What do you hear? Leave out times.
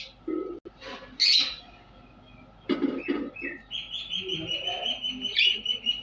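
Small pet parrots calling.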